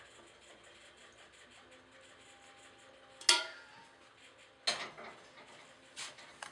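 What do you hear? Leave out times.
Kitchenware being handled on a table: several sharp clinks and knocks of glass and hard containers.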